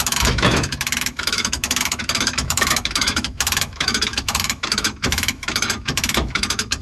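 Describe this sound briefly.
Rapid, continuous mechanical clicking and rattling, like a ratcheting mechanism being worked.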